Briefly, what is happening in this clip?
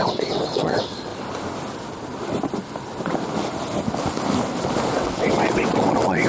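Hushed whispering between hunters.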